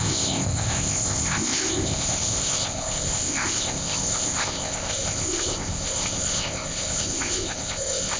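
Tractor-mounted Tanco bale wrapper turning as it wraps a square bale in stretch film, over the steady running of the tractor engine. A steady high hiss sounds throughout, with a faint whine that rises and falls about once a second and light clicks as it turns.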